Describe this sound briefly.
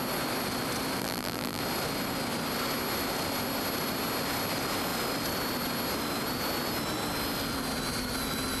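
TBS Discovery quadcopter's brushless motors and propellers buzzing loudly and steadily, heard close up from the onboard camera over a rushing of air, the pitch wavering slightly as the throttle shifts.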